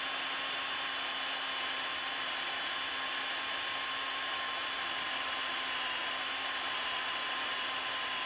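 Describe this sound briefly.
Cordless drill with a twist bit boring a rivet hole through the boss of a steel tong half clamped in a vise.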